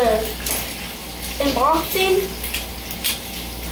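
A child's voice trailing off at the start and a short rising vocal sound about two seconds in, with a few faint light clicks in between as plastic Beyblade parts are handled and fitted together.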